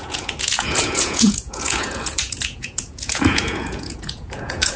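A Toxic Waste sour candy's wrapper crinkling and tearing as it is unwrapped by hand: a run of quick, irregular crackles.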